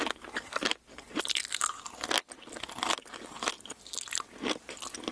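Close-miked chewing of a crunchy, sprinkle-covered sweet: dense, irregular crisp crunches and crackles with wet mouth sounds, dying down at the very end.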